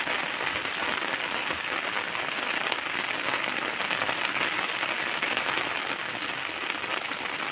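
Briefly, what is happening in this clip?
Rain falling steadily on a wet paved surface: a dense, even hiss of many drops.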